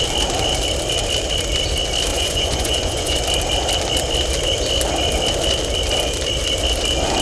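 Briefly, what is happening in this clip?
Night ambience: a cricket chirping in rapid, even pulses over a low, rising and falling rushing noise.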